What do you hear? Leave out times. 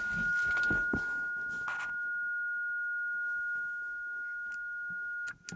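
Ham receiver giving a steady beat-note tone from a 7 MHz crystal test oscillator picked up on a tripole antenna.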